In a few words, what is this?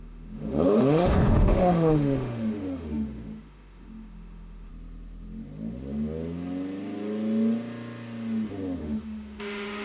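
car exhaust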